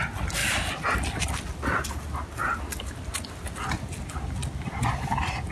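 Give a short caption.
Dogs panting as they play, with scattered short scuffs and crunches of paws on wood chips.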